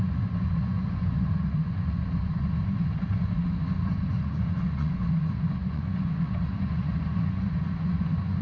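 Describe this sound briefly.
Freight train of covered hopper cars rolling past close by, a steady low rumble of steel wheels on rail that holds even throughout.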